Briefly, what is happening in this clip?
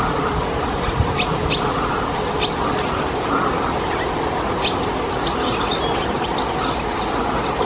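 European goldfinches calling: short, sharp, high chips scattered through.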